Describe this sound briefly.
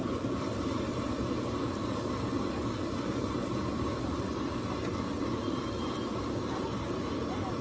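Steady roar of a gas burner under a frying pan, with voices in the background.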